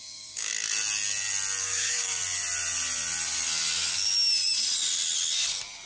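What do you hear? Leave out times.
A small homemade rotary tool with a cutting disc runs up.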